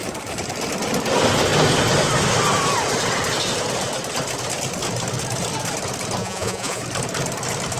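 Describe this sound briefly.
Small roller coaster train running along its track.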